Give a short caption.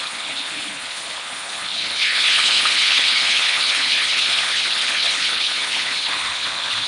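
Oodan fish sizzling loudly in hot frying oil.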